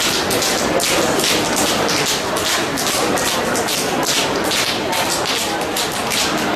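Open hands slapping a man's bare knees in Paida slapping therapy, two people slapping at once: a steady run of sharp smacks, several a second.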